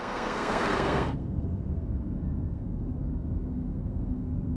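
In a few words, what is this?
car interior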